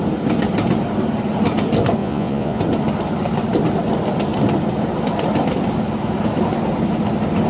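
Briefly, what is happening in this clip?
Miniature railway diesel locomotive running steadily.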